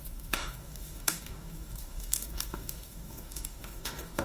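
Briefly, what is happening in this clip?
Wood fire of logs and twigs burning in a fireplace, crackling and popping irregularly over a steady low rumble.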